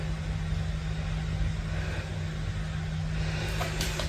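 Steady low background hum with a rumble underneath, unchanging throughout.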